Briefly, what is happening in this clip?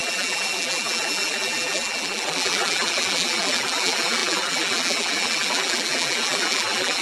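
Steady, loud rushing noise of distillery plant running in a still house, from fans, pumps or steam at the stills.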